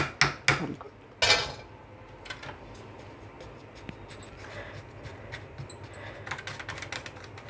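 A metal spatula knocking and scraping against an aluminium tin while crumbly wheat-flour milk cake mixture is spread into it: a few sharp knocks in the first second and a louder scrape about one and a half seconds in. After that come lighter, irregular scraping and pressing sounds as the mixture is levelled with a silicone spatula.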